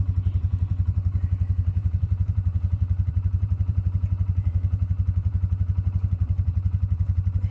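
ATV engine idling close by, a steady, rapid, even low throb.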